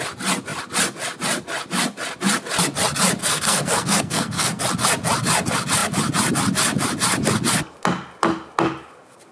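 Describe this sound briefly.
Hand saw cutting through a log, first in short broken runs.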